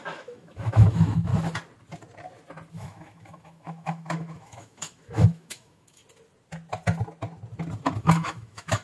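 Irregular clicks, scrapes and rattles of a screwdriver taking the screws out of a switch-mode power supply's sheet-metal case, then the metal cover being handled to open it.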